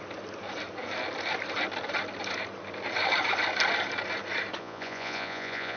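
Spinning reel being cranked, its gears whirring in uneven spells as line is wound in on a hooked mackerel.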